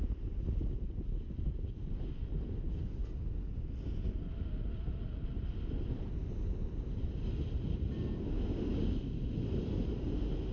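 Wind buffeting the microphone, steady and heavy and mostly low in pitch, as from airflow on a camera carried in paraglider flight.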